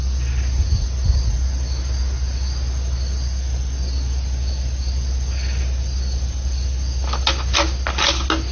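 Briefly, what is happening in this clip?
Vudoo V22 .22LR bolt-action rifle with a Liberty Renegade suppressor, fired and worked between shots.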